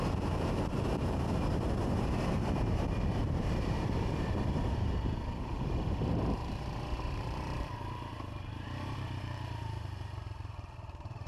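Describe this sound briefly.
1979 Yamaha XT 500's air-cooled single-cylinder four-stroke engine running under way on the open road.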